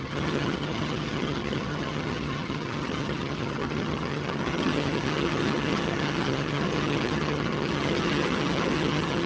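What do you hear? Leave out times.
Heavy rain hitting a car's windscreen and body, heard from inside the car, with strong wind gusting around it and a low rumble.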